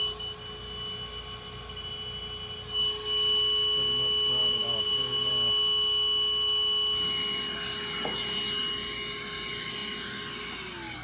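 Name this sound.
shop vacuum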